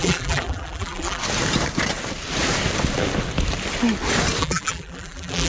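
Steady crunching and rustling of dumpster debris, broken glass, cardboard boxes and bags, shifting under someone climbing through the pile.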